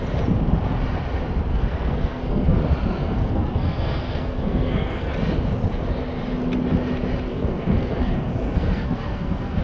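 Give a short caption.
Wind buffeting the microphone of a camera riding on a moving bicycle: a steady low rumble mixed with tyre noise on asphalt.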